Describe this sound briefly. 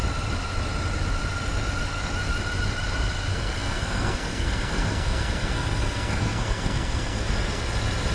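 Royal Enfield Interceptor 650 parallel-twin motorcycle being ridden through town traffic, its engine running under a steady wind rumble on the bike-mounted camera's microphone.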